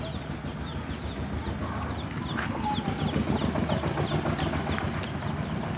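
Chickens clucking, with many short falling chirps repeating, over a low steady rumble. A few sharp clicks come in the second half.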